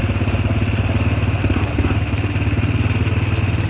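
A motor vehicle's engine running steadily at low speed, with a fast, even chugging.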